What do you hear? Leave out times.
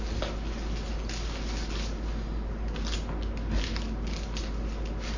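Steady low hum and hiss of room noise with faint scattered clicks and rustles of handling; no speech.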